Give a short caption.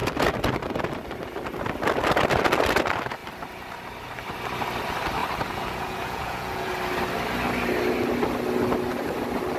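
Small open motorboat's engine running under way, with water rushing along the hull and wind on the microphone.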